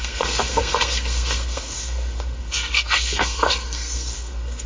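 Glossy photobook pages being turned by hand: faint paper rustling with a few light flicks and taps, the sharpest in the first second and a brief rustle with two clicks about three seconds in.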